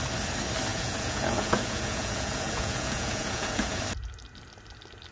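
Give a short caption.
Purple sweet potato mixture boiling and bubbling in a ceramic pot.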